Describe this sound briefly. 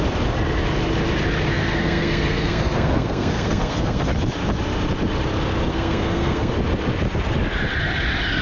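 Onboard sound of a rental kart's Honda GX390 single-cylinder four-stroke engine running hard, its revs rising and falling.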